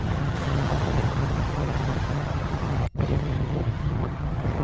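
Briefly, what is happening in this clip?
Strong sea wind buffeting the microphone in a loud low rumble.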